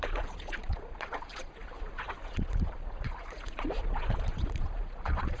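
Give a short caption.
Kayak paddling: paddle blades dipping in and out, water splashing and dripping off them in irregular strokes, with low rumbles of wind on the microphone now and then.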